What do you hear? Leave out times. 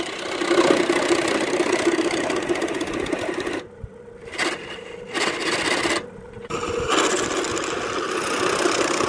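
Wood lathe spinning a wooden blank while a turning tool cuts into it: a continuous shearing hiss of shavings peeling off over the lathe's steady hum. The cutting is broken by many short gaps where the tool lifts off the wood.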